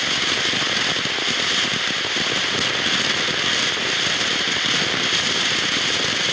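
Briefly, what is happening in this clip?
Ground fountain firework spraying sparks: a loud, steady hiss.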